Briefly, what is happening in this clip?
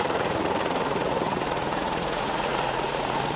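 Boeing AH-64D Apache helicopter, with its two General Electric T700-GE-701C turboshaft engines and main rotor at take-off power, lifting off and climbing away in a loud, steady turbine-and-rotor din.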